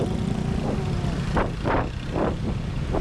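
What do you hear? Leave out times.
Motorcycles riding along a road, their engines running in a steady low rumble.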